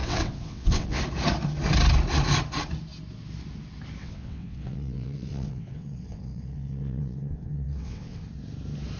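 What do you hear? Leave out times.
Mother cat purring steadily while nursing her newborn kittens.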